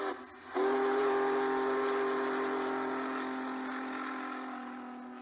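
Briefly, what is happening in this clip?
Union Pacific Big Boy No. 4014's steam whistle sounding a chord of several tones.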